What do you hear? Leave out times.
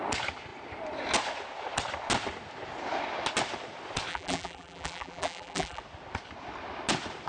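Fireworks going off.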